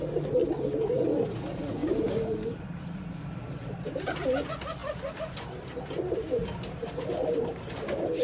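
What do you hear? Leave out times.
Domestic pigeons cooing over and over.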